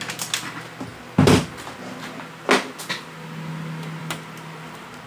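Flat flex ribbon cables and their plastic connectors on an LCD TV's T-con board being handled and reconnected by hand: a scatter of light clicks, with two sharper knocks about one and two seconds in.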